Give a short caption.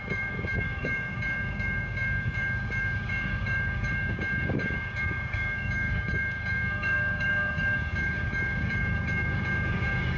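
Freight train wheels squealing on a sharp curve.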